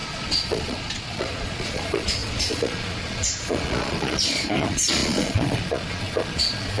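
Automatic popping boba filling and packing machine running on a conveyor line: short air hisses from pneumatic cylinders and sharp mechanical clacks come irregularly, several times, over a steady low hum, with the loudest cluster about two-thirds of the way through.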